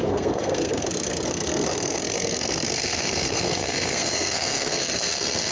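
Charter boat's engine running steadily under wind and sea noise.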